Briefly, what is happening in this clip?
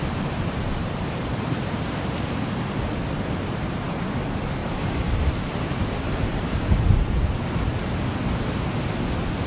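Ocean surf breaking and washing up a beach.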